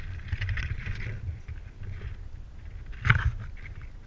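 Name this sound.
rustling branches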